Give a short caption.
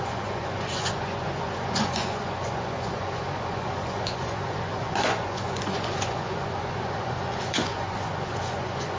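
A few short sounds of paper being torn and handled for a collage.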